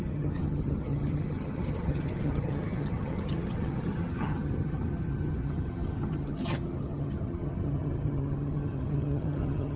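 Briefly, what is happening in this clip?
Steady low rumble of an Airbus A380-800 heard from inside the economy cabin, the engine and airflow noise holding at an even level throughout.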